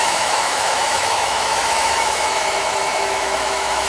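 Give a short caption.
Handheld hair dryer running steadily: a rush of air with an even motor whine.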